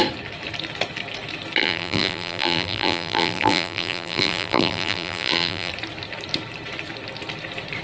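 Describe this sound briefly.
Wooden spatula scraping and knocking against a metal pan while stirring chopped leafy greens frying in oil, over a low steady sizzle. The knocks come irregularly, often in quick clusters.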